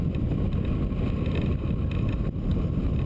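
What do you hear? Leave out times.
Rush of wind over a hang glider's wing-mounted camera microphone in flight: a loud, steady low rumble with no breaks.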